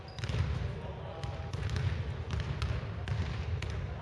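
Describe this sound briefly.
Basketball game sounds on a wooden gym court: a basketball bouncing on the floor and short, high sneaker squeaks as players run and cut, among players' voices calling out, over a steady low hum.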